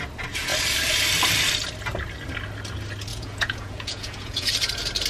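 Bathroom tap running briefly about a second in, then a toothbrush scrubbing teeth in quick, rapid strokes near the end.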